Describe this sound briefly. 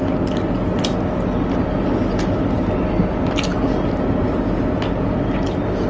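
Close-miked eating: chewing and crunching of raw cucumber slices and egg biryani eaten by hand, with many small sharp mouth clicks scattered throughout. A steady hum runs underneath.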